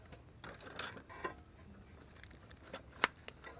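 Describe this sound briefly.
Hand-work sounds of binding a banana-leaf-wrapped roll: banana leaves crinkling, wooden chopsticks clicking against each other and rubber bands being stretched tight around the bundle.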